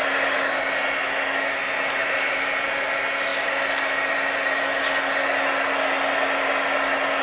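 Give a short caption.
Handheld electric heat gun running continuously: a steady rush of blown air over a constant motor hum.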